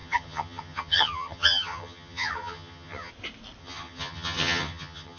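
Mame shiba puppy whimpering: a few short, high cries that fall steeply in pitch, about one to two and a half seconds in, among light clicks. A louder rustling noise follows about four and a half seconds in.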